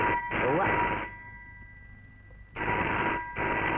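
Telephone bell ringing in a double-ring pattern: two short rings, a pause of about a second and a half, then two more.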